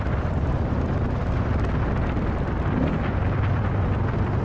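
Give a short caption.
Dual-sport motorcycle riding at a steady pace on a gravel road: engine running under wind rush on the microphone and tyre noise on the gravel.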